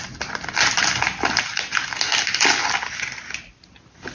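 Snack wrapper crinkling as it is handled and opened, a run of small crackles that stops about three and a half seconds in.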